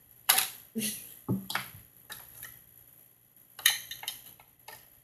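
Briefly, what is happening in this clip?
Light plastic clicks and knocks from the pieces of a Peppa Pig House playset being handled and fitted into place, such as the bunk bed ladder and figures. About ten short clacks come at uneven intervals.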